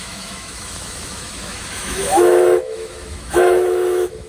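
Steam locomotive whistle sounding two short blasts about a second apart, the first sliding up in pitch as it opens, over a steady hiss of escaping steam. Two short blasts is the standard signal that the engine is releasing brakes and about to proceed.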